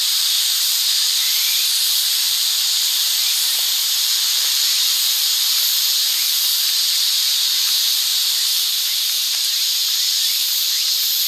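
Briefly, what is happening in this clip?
A summer cicada chorus: a dense, steady, high buzzing hiss.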